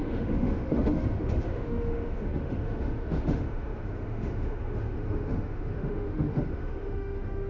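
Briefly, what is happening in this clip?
Tobu 10000 series electric train running, heard from on board.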